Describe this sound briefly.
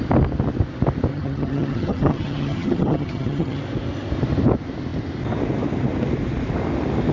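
Road traffic heard from a moving vehicle: a steady low engine and tyre rumble.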